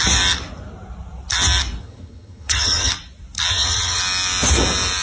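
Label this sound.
hair clipper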